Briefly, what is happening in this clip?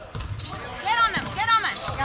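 Basketball being dribbled on a hardwood gym floor during live play.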